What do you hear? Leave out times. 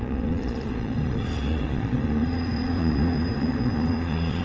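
Steady low rumble and hum of a moving vehicle.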